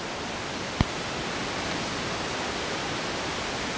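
Steady, even hiss of background room noise, with a single sharp click about a second in.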